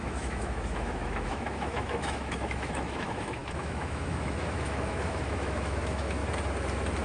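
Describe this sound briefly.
Bulldozer at work: a steady, deep diesel engine note under an irregular clatter of steel tracks and loose stone.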